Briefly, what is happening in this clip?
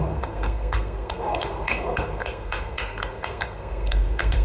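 A sharp metal pick scraping the coating off the contact pins of a laptop flex ribbon cable, to bare the traces for repair.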